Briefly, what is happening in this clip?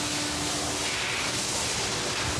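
Steady hissing workshop room noise.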